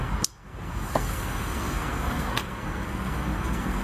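A sharp click of a small inline cord switch being pressed about half a second in, turning on a PTC heating element, over a steady low background rumble; a fainter click follows a couple of seconds later.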